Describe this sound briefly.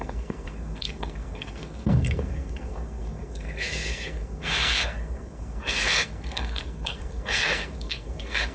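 Close-miked chewing and biting of a grilled chicken skewer and ramen noodles, with small wet clicks of the mouth.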